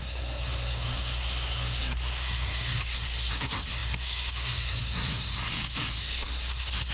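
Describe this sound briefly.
Air carbon arc gouging: the carbon rod's arc crackling and sputtering under a continuous hiss of compressed air as it blows molten steel out of the trailer tongue's welds, with a steady low hum underneath.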